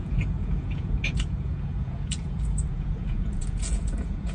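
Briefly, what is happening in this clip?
Close-up eating sounds: biting and chewing meat off a chicken wing, with scattered wet clicks and crackles. A steady low rumble runs underneath.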